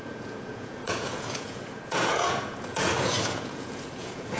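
A metal spoon stirring and tossing noodles in a large aluminium pot, knocking against the pot four times about a second apart, the first about a second in, each knock followed by a short scrape and rustle of the noodles.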